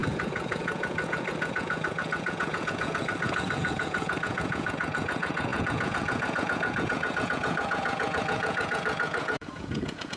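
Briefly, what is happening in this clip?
Single-cylinder diesel engines of two-wheel walking tractors chugging in a fast, even rhythm while working through deep mud.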